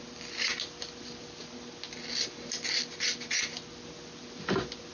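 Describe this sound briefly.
Scissors cutting through thick dreadlocks.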